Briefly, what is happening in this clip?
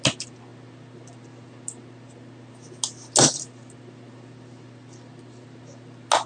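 Box cutter slicing the tape on a wrapped stack of trading cards: a few sharp clicks and snaps of blade on tape and plastic, spread out.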